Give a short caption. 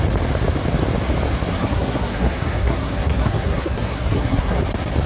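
Strong wind rumbling on the microphone, over the steady wash of choppy sea waves breaking on the shore.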